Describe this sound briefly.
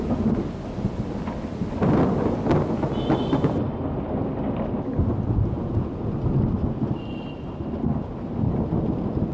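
Thunderstorm: a steady rush of rain with thunder rumbling and cracking several times.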